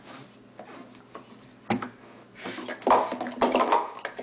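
Plastic sport-stacking cups being stacked at speed in a 3-6-3: a few light clicks, a sharp tap about two seconds in, then a fast run of clattering and clacking as the cups are upstacked and downstacked.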